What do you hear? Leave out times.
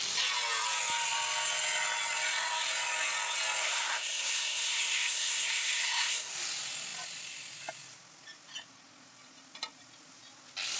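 Handheld angle grinder with a diamond disc cutting marble floor tiles.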